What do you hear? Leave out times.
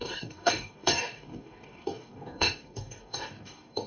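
Metal cutlery clinking and scraping against ceramic dinner plates during a meal: about ten sharp, ringing clinks at irregular intervals.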